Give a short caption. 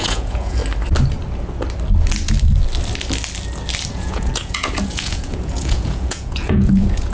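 Close-up eating sounds of a crispy deep-fried tail and rice: crunching, chewing and many sharp crackles.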